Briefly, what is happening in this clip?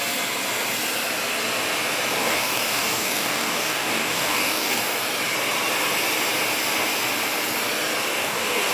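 Handheld hair dryer running steadily.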